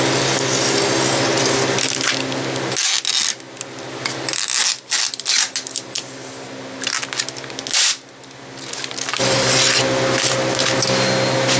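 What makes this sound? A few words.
packing tape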